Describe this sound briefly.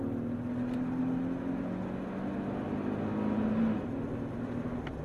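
Nissan 370Z's 3.7-litre V6 pulling hard at speed, heard from inside the cabin with tyre and road noise. The engine note holds steady.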